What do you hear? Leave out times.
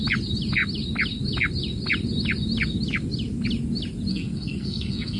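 Jungle bush quail calling.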